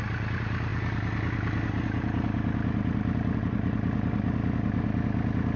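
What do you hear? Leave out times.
2012 Yamaha YZF-R1's crossplane inline-four idling through Leo Vince SBK slip-on silencers and a de-catted Y-pipe.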